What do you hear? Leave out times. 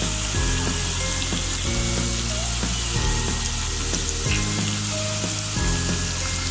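Sliced onions and whole spices frying in hot oil in a coated pot, sizzling steadily.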